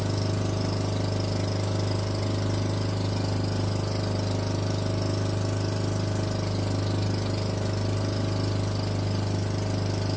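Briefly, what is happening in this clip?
Motorized outrigger boat's engine running steadily under way, a loud, even drone with a strong low hum.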